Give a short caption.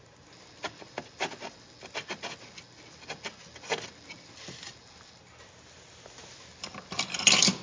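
Workbench handling noises while a soldered coil lead is heated and pulled from a circuit board: scattered light clicks and taps.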